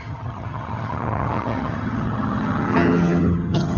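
A car approaching and speeding past close by, its engine and loud exhaust building steadily to the loudest point about three seconds in.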